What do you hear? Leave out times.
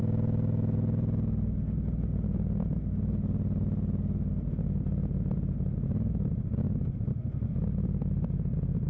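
Triumph Scrambler 1200 XC's 1200 cc parallel-twin engine.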